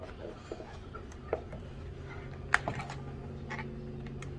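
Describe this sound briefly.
Scattered light clicks and taps from handling a thin plastic chopping-mat sheet against a metal wire napkin holder.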